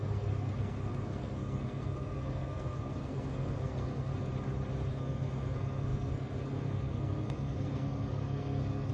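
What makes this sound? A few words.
tractor engine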